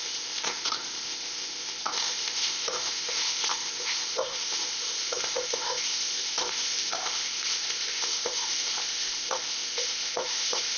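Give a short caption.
Stir-frying in a nonstick wok: a steady sizzle of shrimp, Chinese sausage and vegetables frying, with irregular clicks and scrapes of a spatula against the pan.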